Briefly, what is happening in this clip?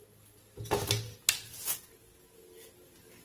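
A plastic microphone shock mount and the metal body of a condenser microphone being handled: faint clicks.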